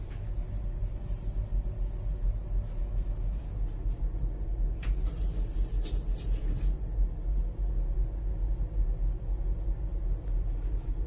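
Steady low rumble and rattle of a moving Duronto Express train coach, heard inside its small washroom. About halfway through, a tap runs water into the stainless-steel washbasin for about two seconds.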